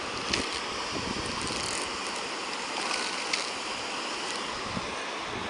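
Steady rushing noise of river water and wind, with a few light clicks from a fly reel as a hooked bass is played.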